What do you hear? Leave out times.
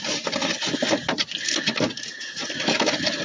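Cardboard and plastic packaging being handled as a Funko Pop vinyl figure is taken out of its box.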